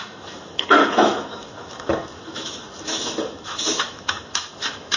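A metal spoon scraping and stirring chili paste in a stone mortar, with irregular knocks of the stone pestle against the mortar.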